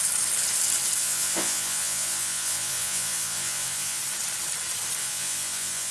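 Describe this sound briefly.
Moong dal bajji batter deep-frying in hot oil in a kadai.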